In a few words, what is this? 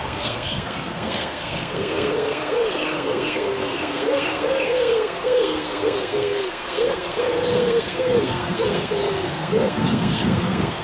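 bee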